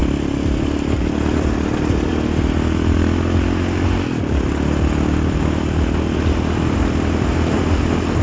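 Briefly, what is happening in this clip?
Yamaha Raptor 700 ATV's single-cylinder four-stroke engine running under way, its pitch rising and falling with the throttle, with a couple of brief dips in between.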